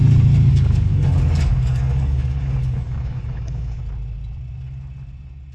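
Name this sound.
truck engine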